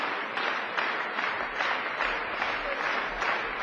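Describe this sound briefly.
Concert audience applauding: many hands clapping in a steady, dense patter that neither builds nor dies away.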